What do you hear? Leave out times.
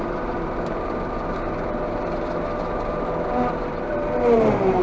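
Claas Jaguar 830 self-propelled forage harvester running steadily while picking up a grass windrow, heard from inside the cab.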